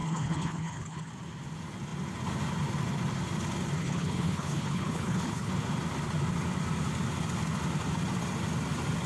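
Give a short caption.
Maxxi Bimo Evo Xtreme rice combine harvester running steadily as it cuts and threshes rice, its engine and machinery making a dense, even mechanical din.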